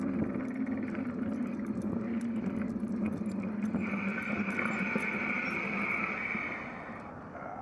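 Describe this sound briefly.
Bicycle riding along a concrete sidewalk, heard from a camera mounted on the bike.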